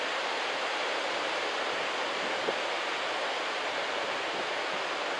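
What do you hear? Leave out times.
Waist-high surf breaking and washing up a sandy beach: a steady, even hiss of waves.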